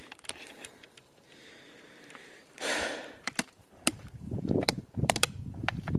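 Thin plastic water bottle being opened and drunk from: a sharp click at the start, then a run of clicks and crackles of the plastic as it is tipped up, over a rough rushing of water pouring from it.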